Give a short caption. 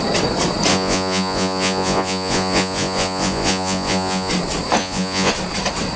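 Steam locomotive Spreewald working uphill.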